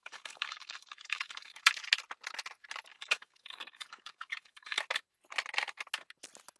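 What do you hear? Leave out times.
Irregular clicks and rattles of a charging cord and plastic panels being handled inside a Club Car golf cart's battery compartment as the cord is routed and tucked.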